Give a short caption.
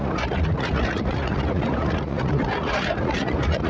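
Steady rush of wind buffeting the microphone, mixed with the road and engine noise of the vehicle carrying it at speed.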